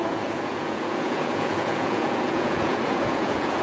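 Steady background noise, an even rushing hiss with no distinct events, in a pause between recited syllables.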